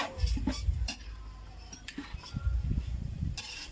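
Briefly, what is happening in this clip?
Metal ladle scraping and clinking against a metal wok as chopped innards are stirred and sautéed, with a light sizzle underneath.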